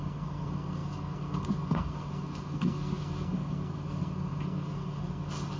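Two sharp knocks about a second apart, the first the louder, with a few lighter clicks, over a steady low hum.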